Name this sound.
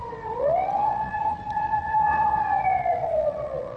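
siren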